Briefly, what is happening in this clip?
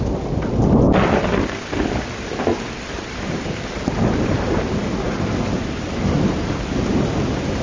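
Thunderstorm.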